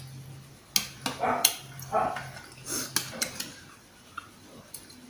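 Spoon and fork clinking and scraping against a ceramic soup bowl several times while eating, mixed with a few short, mid-pitched, voice-like sounds, over a faint steady low hum.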